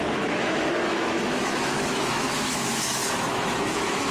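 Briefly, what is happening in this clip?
Engines of a field of hobby stock race cars running at racing speed, a loud steady din whose pitch rises and falls as the cars lap and pass.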